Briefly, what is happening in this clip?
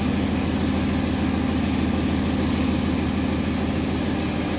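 Paccar MX13 inline-six diesel engine idling steadily on a test stand during a test run.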